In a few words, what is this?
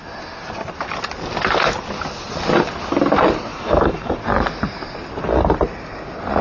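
footsteps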